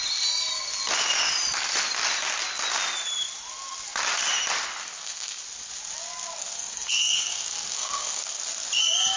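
Hat-mounted fireworks going off: several bursts of crackling sparks mixed with whistling tones that slide, mostly falling in pitch.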